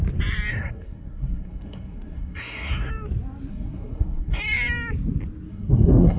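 Domestic cat meowing four times, each call short and spaced a second or two apart. A low rumbling noise on the microphone is loudest at the start and again near the end.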